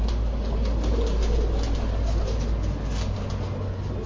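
Domestic pigeons cooing softly in a loft, over a steady low rumble.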